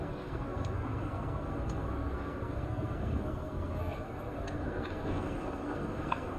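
Steady wind and road noise from a bicycle riding along a paved road, heard on a handlebar-mounted camera's microphone, with a few faint ticks.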